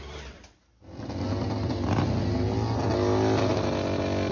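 A drag-racing motorcycle engine fired on a starter and running, cut off about a second in. Then a V-twin drag bike engine running at high revs, loud and steady, its pitch wavering slightly.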